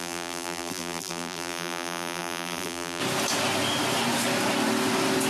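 Steady street background noise, an even hum and hiss, with a few sharp light clicks: two about a second in and one more past the middle.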